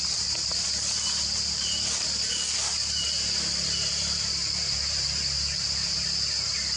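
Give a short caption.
Steady high-pitched insect chorus in the forest canopy.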